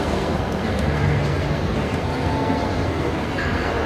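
Steady low rumbling background noise of a large indoor arena with spectators, with no distinct events standing out.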